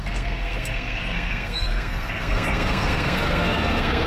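Road traffic noise, a steady rumble and hiss that grows louder about one and a half seconds in.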